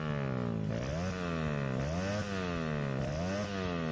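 Bored-out single-cylinder engine of a 2011 Yamaha Byson (FZ16) with a Scorpio piston, revved up and let fall back repeatedly, about once a second, through a short DBS aftermarket exhaust.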